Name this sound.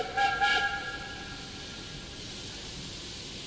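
steam whistle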